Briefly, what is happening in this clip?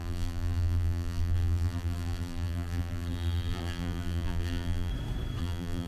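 A steady low rumble, with a metal spoon ticking as it stirs tapioca-starch slurry in a bowl.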